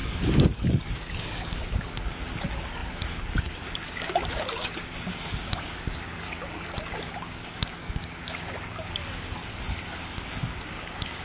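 Water lapping and splashing around a dog swimming in shallow water, with many small drips and trickles. A short gust of wind on the microphone about half a second in.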